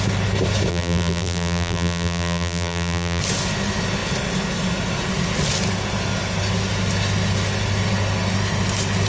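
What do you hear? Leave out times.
Kubota M7171 tractor's 6.1-litre four-cylinder diesel engine running steadily under load while pulling a reversible plough through the soil, with scattered short clicks.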